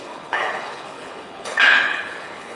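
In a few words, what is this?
knocks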